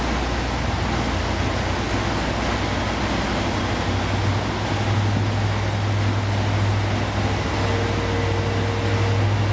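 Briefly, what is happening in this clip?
Tracked amphibious assault vehicle's engine running with a low, steady hum under a constant rushing noise.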